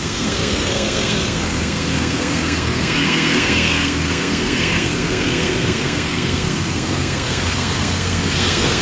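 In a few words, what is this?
ambient noise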